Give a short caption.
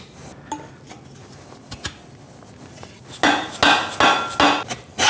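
Metal hand-tool work on a steel post.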